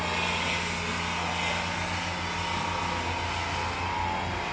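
Empty pan-type concrete mixer's electric drive running with a steady hum while its pan is tilted over by the actuator.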